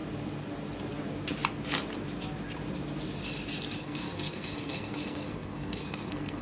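A couple of sharp clicks from a small plastic cosmetic tube being handled, then a dense patter of rapid light ticks about three and a half seconds in as glitter beads are shaken out onto clear slime in a glass tray. A faint steady hum runs underneath.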